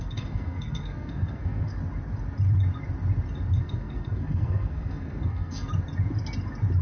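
Low, uneven rumble of a car driving along a paved highway, heard from inside the cabin, with scattered small clicks and rattles.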